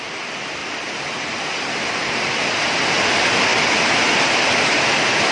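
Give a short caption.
Heavy thunderstorm rain driven by strong wind.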